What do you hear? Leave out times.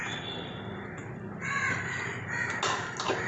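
A wooden spoon stirring simmering curry in a pot, with a few sharp knocks against the pot, and a few faint bird calls in between.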